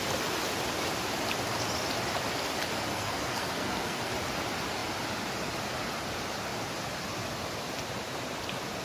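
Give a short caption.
Shallow river running over flat rock slabs, a steady even rush of water.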